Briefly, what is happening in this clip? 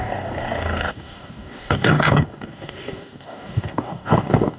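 Wooden camp kitchen organiser being set up by hand: wooden parts knock, scrape and rattle, and jars are set down on its shelves, in an irregular run of sharp knocks and taps with short scrapes.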